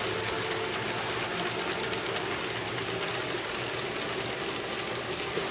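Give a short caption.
HO-gauge model freight train running steadily along the track: a continuous rolling noise of metal wheels on the rails over the whir of the locomotive's electric motor.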